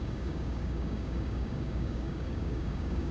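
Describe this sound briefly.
Helicopter in flight, heard from inside the cabin: a steady, loud engine and rotor drone with a faint high whine over it.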